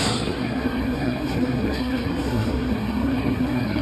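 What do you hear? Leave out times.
Espresso bar equipment.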